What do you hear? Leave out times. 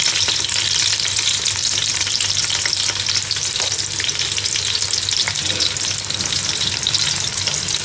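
Sliced onions sizzling in hot coconut oil and vegetable oil with whole spices in an aluminium pot, a steady hiss over a low hum; they are to be fried only lightly, not browned.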